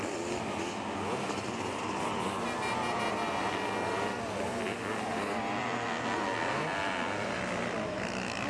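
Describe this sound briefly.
Sidecar motocross outfits' motorcycle engines revving hard, the pitch rising and falling without pause as the riders accelerate and back off.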